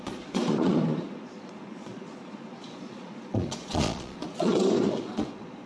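A ball knocking sharply off the walls and floor of a small walled courtyard, several separate hits about three and a half and five and a half seconds in, with two brief bursts of children's voices between them.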